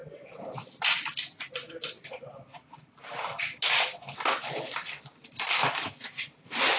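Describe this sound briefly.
Cardboard hobby box of trading cards being opened and its foil-wrapped packs handled and torn: a steady run of short crinkling, rustling bursts.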